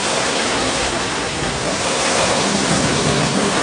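Ocean surf breaking and washing up a sandy beach: a steady, dense rush of foaming water around waders' legs.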